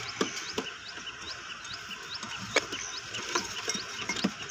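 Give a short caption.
Pigeons pecking at feed in a clay dish: scattered light taps.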